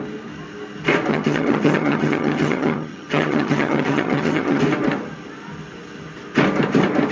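Motorised incense-stick machine clattering rapidly in runs of about two seconds with short pauses between, as it pushes out paste-coated incense sticks.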